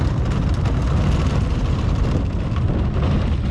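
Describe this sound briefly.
Heavy wind rumble on the microphone outdoors.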